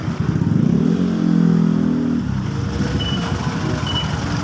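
Street traffic: motor vehicle engines running close by, one louder engine rising in pitch about a second in and then holding. From about three seconds in, a short high beep repeats, like a vehicle's reversing alarm.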